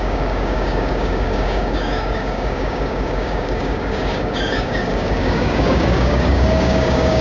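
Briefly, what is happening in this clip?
O scale model diesel locomotive running with its freight train, with train noise and wheels clicking on the rails.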